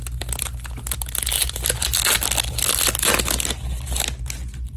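Foil wrapper of an Upper Deck Series 2 hockey card pack crinkling and tearing as it is pulled from the box and ripped open. The crackle is loudest from about two to three and a half seconds in.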